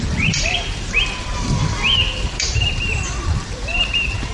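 Ambient background soundscape: short rising chirps, three sharp clicks about two seconds apart, and a low rumble underneath.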